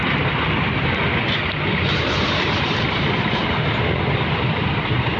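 Mercedes-Benz O500RSD 2445 double-decker coach's rear diesel engine running steadily as the coach manoeuvres slowly.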